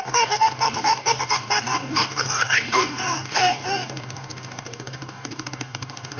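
Cleaver chopping peeled young jackfruit on a plastic-covered surface in quick, even strokes, about five or six a second. For the first four seconds someone laughs over the chopping in a rapid run of 'ha-ha' sounds.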